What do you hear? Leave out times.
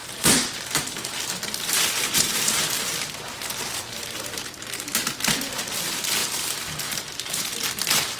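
Packaging being unwrapped by hand.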